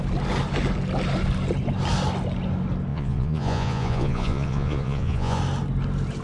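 Water sloshing against an aluminium boat hull in short washes every second or two, over a steady low hum.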